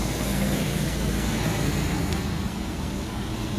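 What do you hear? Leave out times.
Traffic on a rain-wet street.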